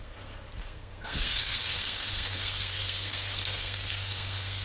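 Semolina (rava) uttapam frying on a hot nonstick pan. A loud, steady sizzle starts suddenly about a second in, as the pancake is flipped so its tomato, onion and capsicum topping lands face down on the pan. A few sharp crackles sound through the sizzle.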